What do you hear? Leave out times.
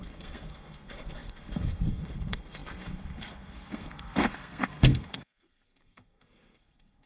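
Tractor cab sounds broken by cuts. First comes clicking and knocking from handling gear in the cab over a quieter background.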